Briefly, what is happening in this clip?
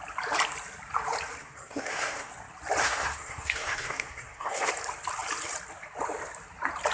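Muddy floodwater running and splashing, in uneven surges.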